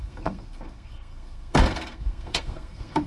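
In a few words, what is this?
car hood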